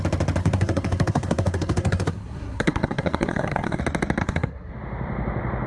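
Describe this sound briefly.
Sustained automatic gunfire.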